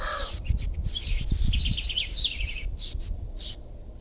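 The tail of a rooster's crow fades out in the first half second. Small birds then chirp in a quick run of high notes between about one and three seconds in, with a few single chirps after that, over a low rumble.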